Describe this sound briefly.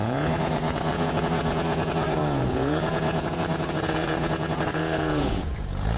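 Portable fire pump's engine started and revved hard.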